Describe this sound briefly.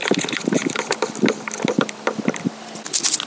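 Small clicks and rubbing as a rubber spark plug boot is worked onto a chainsaw's spark plug by hand.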